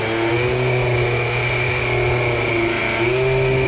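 Small motorcycle engine running steadily while riding, its pitch shifting slightly with the throttle and rising a little about two and a half seconds in.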